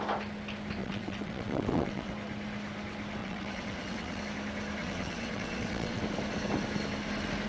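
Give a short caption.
Boat engine running with a steady, unchanging low drone.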